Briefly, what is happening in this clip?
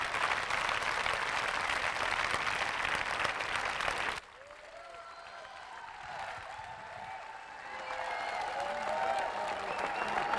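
Large audience applauding.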